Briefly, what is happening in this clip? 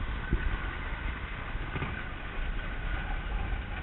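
Steady wind and water noise aboard a small trimaran underway.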